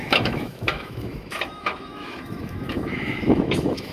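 A few scattered clicks and knocks on the steel upper deck of an empty car-hauler trailer, from someone moving about on it and handling its fittings.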